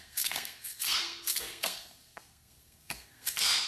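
Metal tool clicking and scraping against the aluminium 4L80E valve body as a steel rod pushes the spring-loaded boost valve sleeve down into its bore. About seven sharp, irregular clicks, some trailing into a brief rasping scrape.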